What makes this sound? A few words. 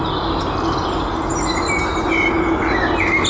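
blackbird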